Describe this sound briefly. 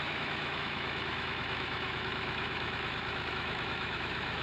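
Farm tractor's diesel engine running steadily under load, driving a crop thresher, with the machine's rumble throughout.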